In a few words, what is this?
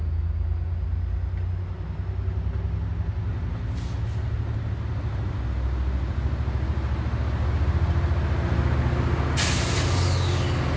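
commuter train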